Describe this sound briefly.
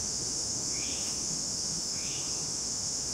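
Steady high-pitched chorus of insects.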